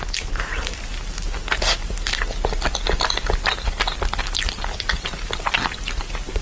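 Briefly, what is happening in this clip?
A person biting and chewing a soft taro-paste crêpe close to the microphone, with a dense, irregular run of small mouth clicks.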